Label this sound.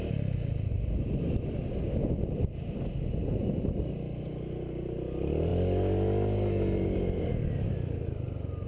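scooter engine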